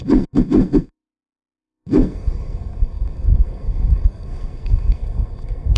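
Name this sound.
wind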